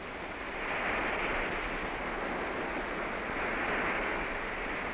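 Sea surf washing onto the beach: a steady rushing hiss that swells about a second in.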